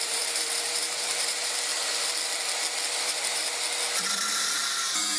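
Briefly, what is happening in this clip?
Angle grinder grinding a metal blade strip, its motor pitch sagging and recovering as the disc bites into the metal.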